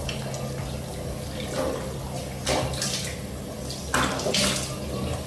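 Tap running into a bathroom sink while face wash is rinsed off by hand, with three louder splashes in the second half as water is scooped onto the face.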